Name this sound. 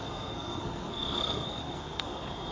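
insect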